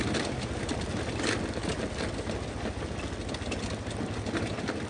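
ATV engine running steadily while riding over a rocky dirt track, with scattered clicks and knocks from the rough ground.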